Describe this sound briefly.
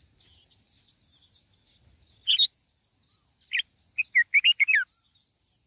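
Red-whiskered bulbuls chirping at the nest: short bursts of quick chirps, scattered through, over a steady high hiss.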